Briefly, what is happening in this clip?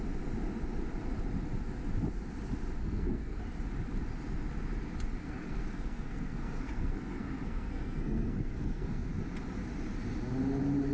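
Street traffic heard from a moving bicycle: a steady rumble of air and road noise.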